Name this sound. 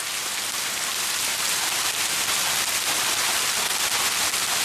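rain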